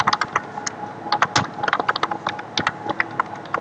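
Computer keyboard being typed on: quiet, irregular runs of key clicks as a line of code is entered.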